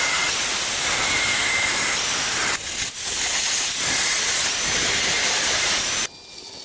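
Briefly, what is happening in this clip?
Angle grinder with a diamond disc cutting a stone countertop.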